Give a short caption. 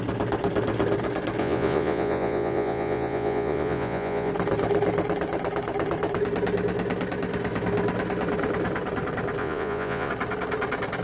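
Craftsman scroll saw running at medium speed, its blade stroking rapidly up and down as it cuts a curve through thin plywood, with a steady motor hum under the fast stroke rhythm.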